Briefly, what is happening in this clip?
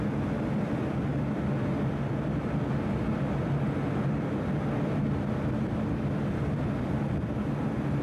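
Double-deck electric passenger train at a station platform, running with a loud, steady mechanical hum and low drone.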